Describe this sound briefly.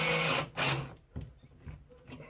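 Ryobi R18PD3 cordless drill-driver in first gear driving a 10×80 mm screw into a wooden block with a 13 mm socket: the motor runs hard under load.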